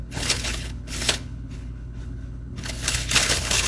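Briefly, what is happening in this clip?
Paper rustling and soft scraping as a paper-wrapped stick of butter is rubbed over the crusts of freshly baked rolls in a parchment-lined baking dish. It comes in a few short bursts.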